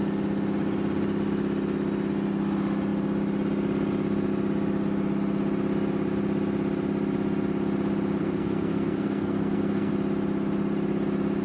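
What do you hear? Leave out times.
Outrigger boat's engine running at a steady speed, heard from on board as an even, unchanging hum.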